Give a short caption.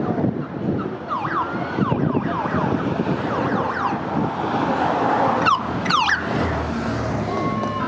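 Race-convoy emergency vehicles passing a roadside crowd, their sirens sounding over the crowd noise.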